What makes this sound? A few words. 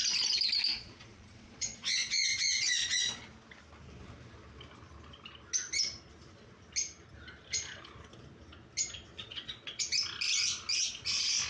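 java sparrow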